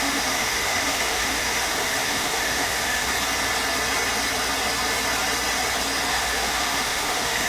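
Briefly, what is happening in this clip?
Handheld hot-air dryer blowing steadily as it dries wet paint on wooden craft cutouts.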